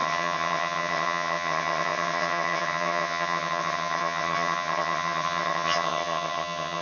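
Steady hiss of water in a mug heating toward the boil around a Soviet 500-watt immersion heater run at reduced power through a diode, with a steady high whine running through it. Two faint clicks come in the second half, about a second and a half apart.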